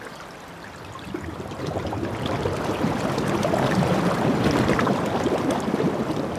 Kalaone Sea Walk, Alofi, Niue - Kalaone Reef